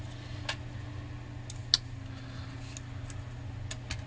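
A few small, sharp clicks and taps from parts of the cassette deck's chassis being handled during reassembly, the clearest about two seconds in, over a steady low hum.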